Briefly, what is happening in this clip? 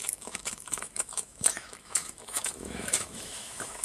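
Scattered small clicks, taps and rustles from food in paperboard boxes being handled on a plate.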